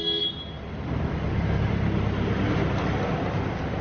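A short horn toot, pitched and bright, for about the first half second, over a steady low rumble of vehicle noise that continues.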